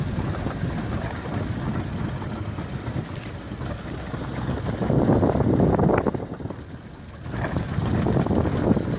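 Wind buffeting the microphone, a low rumbling noise that swells in two strong surges about four and a half and seven and a half seconds in.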